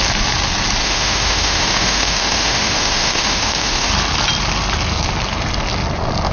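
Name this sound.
frying pan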